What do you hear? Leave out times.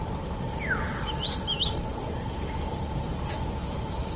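Rainforest insects giving a steady high-pitched buzz, with a low rumble underneath.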